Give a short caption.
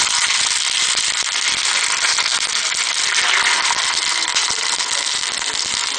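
Liquid boiling hard over chopped garlic in a hot glass saucepan on a gas burner.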